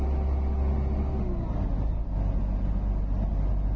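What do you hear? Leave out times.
Bus engine running at highway cruising speed, heard from inside the cab, with a steady low drone and road noise.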